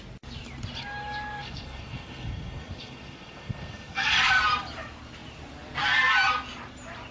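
Poultry calling in the background: two loud harsh calls, each under a second long and about two seconds apart, after a fainter short call early on.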